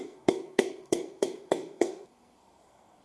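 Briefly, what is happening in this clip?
A piston being tapped down into a Ford 302 V8 block's cylinder bore through a ring compressor with a hammer.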